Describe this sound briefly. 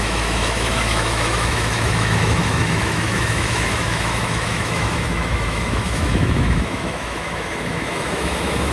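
Bobcat T590 compact track loader's diesel engine running.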